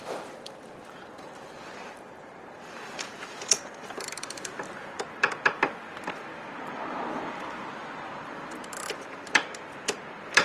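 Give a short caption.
Swivel-head socket ratchet clicking in short runs of sharp clicks as the exhaust nuts on the scooter's cylinder head are worked loose.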